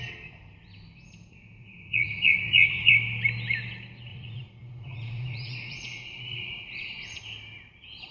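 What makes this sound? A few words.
bird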